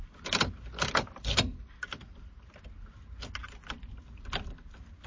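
A car key being pushed into and pulled out of a new ignition lock cylinder: a series of irregular metal clicks and scrapes, with the key ring jingling. The new cylinder is still rough to take the key.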